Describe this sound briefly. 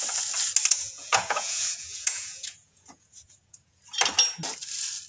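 Clear plastic bag crinkling and rustling as it is wrapped around a spin-on engine oil filter being unscrewed by hand, with scattered small clicks and taps.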